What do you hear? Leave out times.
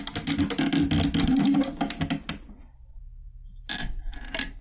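Small metal parts of a wooden model ballista clicking and tapping against brass washers and wood as the cord torsion bundle is twisted tight with a rod and pliers.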